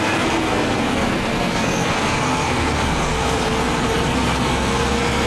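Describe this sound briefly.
Mercedes-Benz diesel bus engine running steadily.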